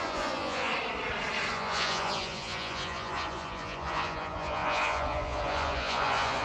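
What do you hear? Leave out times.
Behotec 220 turbine engine of a 1/7.75-scale RC F-4 Phantom jet making a pass.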